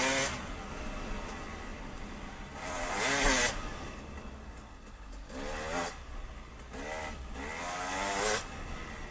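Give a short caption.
Dirt bike engine revving up and falling back over and over as the rider opens and closes the throttle, each burst a rising whine, on an off-road trail ride.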